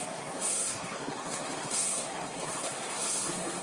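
Automatic band-saw blade sharpening machine running: a steady motor hum under a high grinding hiss that swells three times, about once every second and a quarter, as the grinding wheel sharpens the blade tooth by tooth.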